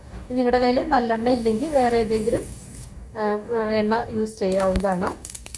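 A woman talking, then near the end mustard seeds hit hot oil in a steel pan and begin sizzling and crackling: the start of a tempering.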